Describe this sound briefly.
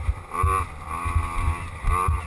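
Dirt bike engine revving up and down as it is ridden along a bumpy trail, heard from a helmet-mounted camera, with wind buffeting and jolts thumping on the microphone.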